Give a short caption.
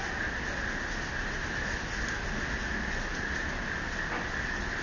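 Graphite pencil scratching on drawing paper in short, irregular strokes as a face is sketched, over a steady faint background hiss.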